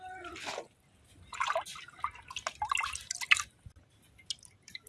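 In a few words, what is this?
water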